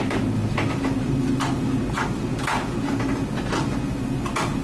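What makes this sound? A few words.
computer case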